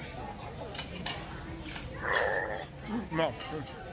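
Restaurant dining-room background with low voices and a few faint clinks of dishes, broken about halfway through by one short, harsh sound, the loudest thing heard.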